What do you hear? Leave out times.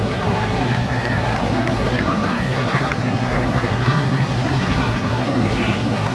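Engines of a line of classic cars running steadily at low speed as they pass, over the chatter of a roadside crowd.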